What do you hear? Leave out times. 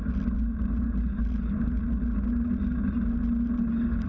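Bicycle riding along an asphalt street, heard through a handlebar-mounted camera: a steady low rumble with a constant hum from the knobby front tyre rolling, plus faint scattered ticks.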